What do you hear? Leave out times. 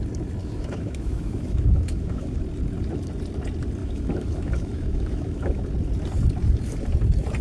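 Wind rumbling on the microphone over water moving around a small boat, swelling in gusts a few times, with a few faint clicks.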